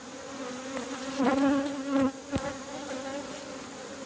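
Honeybees buzzing around an opened hive, a steady hum with a bee passing close by the microphone about one and a half seconds in, its buzz louder and wavering in pitch.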